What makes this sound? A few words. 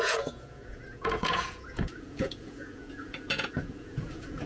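dishes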